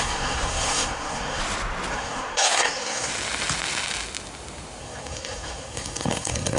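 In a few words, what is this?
campfire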